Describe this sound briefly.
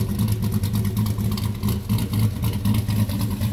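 Cammed V8 of an SS pickup truck with a 228/228 camshaft, idling steadily at one pitch with no revs.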